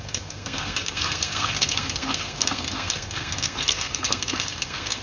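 Coriander seeds, chana dal and dried red chillies roasting in a teaspoon of oil in a small pan, with many small crackles and ticks as they are stirred and turned.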